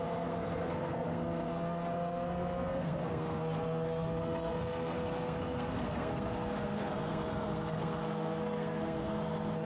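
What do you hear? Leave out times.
On-board motorcycle engine running at a steady cruise under wind noise.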